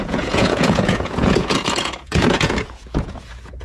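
Plastic toy packaging and boxed toys rustling and clicking as they are handled and rummaged out of a plastic storage bin, a busy run of small knocks for about three seconds that dies down near the end.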